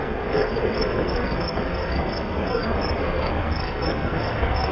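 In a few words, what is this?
cricket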